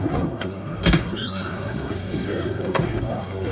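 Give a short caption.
Busy dark-ride loading station: indistinct background voices over a steady low hum.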